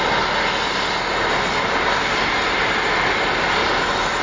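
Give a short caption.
Boeing 787-8 auxiliary power unit running while the airliner is parked at the gate: a steady jet whine with a high, unchanging tone over an even rush of noise.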